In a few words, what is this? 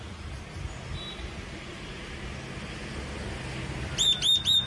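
tit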